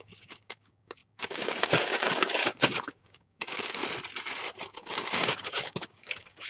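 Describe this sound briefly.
Sheet of tissue paper crinkling and rustling as it is unfolded and handled.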